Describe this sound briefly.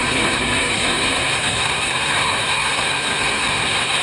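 Open 500cc micro sprint car's engine running hard at racing speed, heard from an onboard camera.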